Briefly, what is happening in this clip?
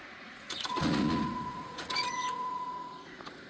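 A Jeep Commander SUV's engine is started from inside the cabin, after a few light clicks.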